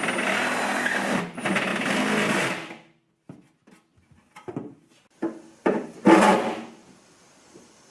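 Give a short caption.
Cordless drill with a step bit boring through the aluminum hull of a jon boat.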